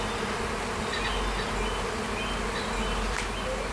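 Honeybees buzzing steadily among flowering phacelia, a continuous low hum, with a faint click near the end.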